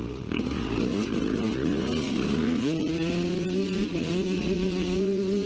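Dirt bike engine revving, its pitch climbing and dropping repeatedly with the throttle, then holding a steady high note from about halfway through.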